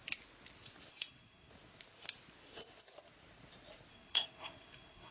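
Metal clicks and clinks from a hurricane oil lantern being handled while its glass globe is lowered over the lit wick. The loudest clank, with a brief high squeak, comes about three seconds in. A campfire burns alongside.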